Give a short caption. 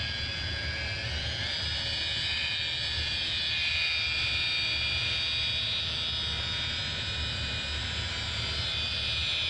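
Rotary polisher with an 8-inch Turbobuff compound pad running, a steady high whine of several tones as it buffs compound on a surface wet-sanded to 3000 grit.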